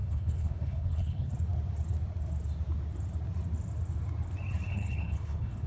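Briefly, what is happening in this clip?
Insects chirping.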